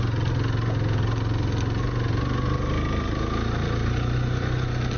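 Motorcycle engine running steadily while the bike is ridden over a rocky dirt track.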